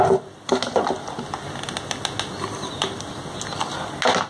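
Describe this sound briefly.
Handling noise of braided trim being pressed and wrapped around a glass jug.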